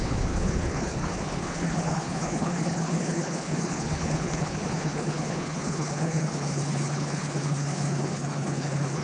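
Steady low mechanical hum, like a motor or fan running, over an even outdoor hiss.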